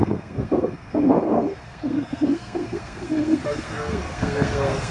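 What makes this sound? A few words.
model airplane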